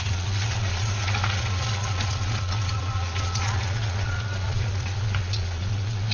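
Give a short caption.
Moong dal pakoras deep-frying in hot oil in an aluminium pot: a steady sizzle with scattered crackles, over a steady low hum.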